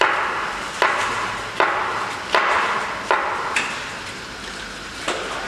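Chef's knife chopping vegetable batons into small macédoine cubes on a plastic cutting board: five slow, evenly spaced knocks, about one every three-quarters of a second, each with a short ring after it. A softer knock follows near the end.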